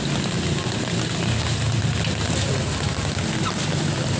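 Screwdriver working a drum-brake shoe adjuster, giving a few scattered small metallic clicks over a steady low hum.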